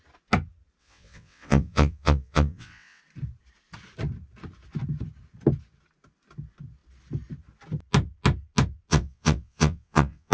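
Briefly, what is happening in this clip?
Hammer driving nails into wooden boards.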